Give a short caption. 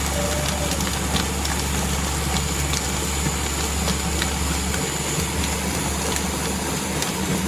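Ninja blender motor running steadily, blending an ice shake in its plastic jar, with scattered small clicks of ice against the jar.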